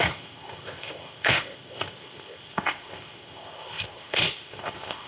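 Basketball trading cards being flicked one at a time from a hand-held pack stack: five short, crisp card swishes every second or so as each card slides off the others.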